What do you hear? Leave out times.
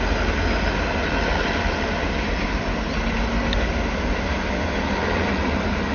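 A two-car Mugunghwa-ho train hauled by a diesel locomotive is running away along the track, a low rumble that slowly fades.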